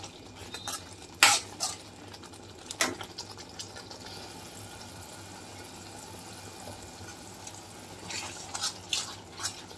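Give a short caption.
Metal spoon scraping and clinking against a frying pan as a spiced onion-tomato masala is stirred while it fries. Under it is a steady frying sizzle of the masala in oil.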